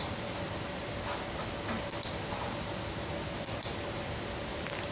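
Computer mouse clicking: three quick pairs of sharp clicks, about two seconds apart, over faint room tone.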